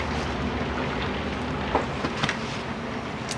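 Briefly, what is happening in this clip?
Restaurant kitchen noise: a steady hiss over a low hum.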